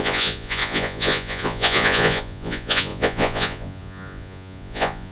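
Typing on a computer keyboard: quick, irregular runs of key clicks for about four seconds, then a pause and a single click near the end.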